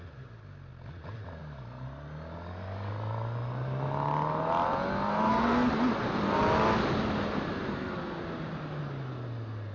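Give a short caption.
Motorcycle engine accelerating through the gears, its pitch climbing and dropping back at each upshift, with wind rush loudest at speed.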